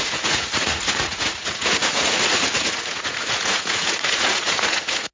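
Paper bag crinkling and dried fennel seed heads crackling inside it as they are bashed and crushed to knock the seeds off, a dense run of crackles and sharp clicks. It cuts off suddenly near the end.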